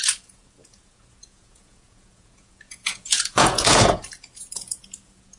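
Plastic shrink wrap on a deck of cards being worked open: a short burst of crackling plastic about three and a half seconds in, with a few small clicks after it.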